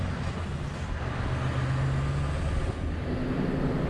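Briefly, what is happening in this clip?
Scania S650 V8 truck engine pulling under load, heard inside the cab with road noise, its pitch and level stepping up and down as it picks up speed.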